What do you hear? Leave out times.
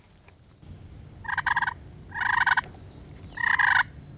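Wild turkey gobbling and calling.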